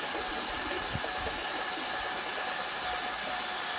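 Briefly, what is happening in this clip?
GM LQ4 6.0-litre V8 spun over by its starter with the spark plugs out.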